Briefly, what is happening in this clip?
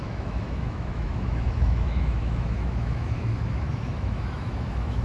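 Outdoor street ambience: a low rumble of road traffic.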